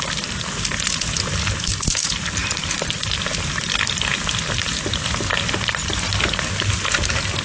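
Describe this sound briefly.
Batter-coated potato pieces frying in hot vegetable oil: a steady sizzle full of small crackles.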